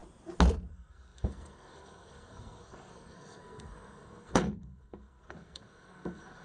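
Fiberglass deck hatch lids on a Yamaha UF30 fishing boat being shut onto their frames: two loud thuds about four seconds apart, the first followed by a lighter knock, with small clicks between.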